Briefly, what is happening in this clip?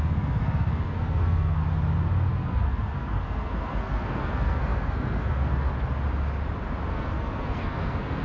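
City road traffic: car engines and tyres running on a wide road.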